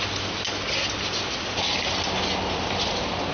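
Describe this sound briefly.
Irregular light knocks and clicks of footsteps and handling on an aluminium stepladder as a man climbs it with a hammer, with a couple of brief rustles.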